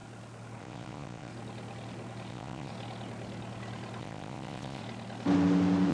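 A faint low hum and hiss that slowly grow louder. About five seconds in, a loud steady engine drone with two held tones cuts in abruptly: a boat's engine idling in a canal lock.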